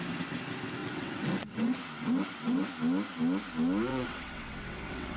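A 1997 Polaris XC 600 triple two-stroke snowmobile engine being blipped. A sharp click comes first, then about six quick rises and falls in revs, roughly two a second, before the engine settles to a steady idle.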